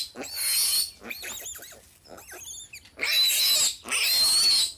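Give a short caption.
Piglet screaming in long, high-pitched squeals while it is restrained and castrated.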